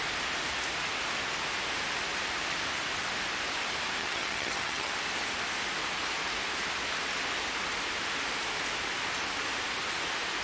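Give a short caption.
Heavy rain falling steadily on wet stone paving and forest: an even hiss of drops with no let-up.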